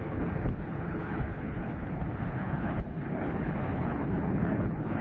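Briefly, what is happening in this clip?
Jet airliner engines at takeoff power as a departing jet climbs out.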